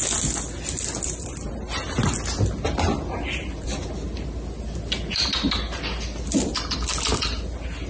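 Bengal kittens wrestling on a sisal cat scratcher and a hardwood floor: scattered light clicks and scratches of claws and paws, coming in small quick clusters.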